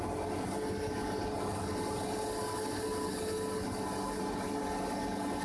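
Cessna 172's piston engine and propeller droning steadily, heard inside the cockpit during final approach.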